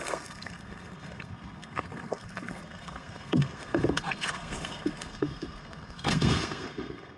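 Kayak gear knocking against the hull twice about halfway through, as a paddle is set down, then a single loud shotgun shot about two-thirds through that rings out for half a second.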